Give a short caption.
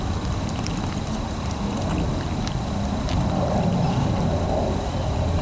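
A red fox cub eating dry biscuits from a foil tray: faint, irregular crunching and clicks of chewing, against a steady background hiss.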